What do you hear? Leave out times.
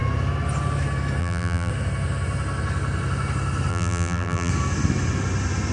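2003 Clark forklift's engine running steadily, a low even hum.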